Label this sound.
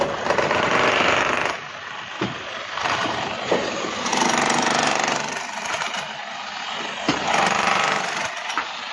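demolition hammer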